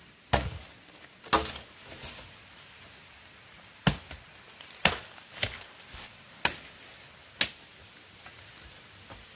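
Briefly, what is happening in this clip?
A blade chopping wood.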